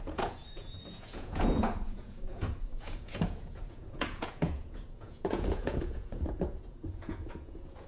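Kitchen clatter: scattered knocks and clinks of a drawer and utensils being handled as a spoon is fetched, the loudest knock about two seconds in.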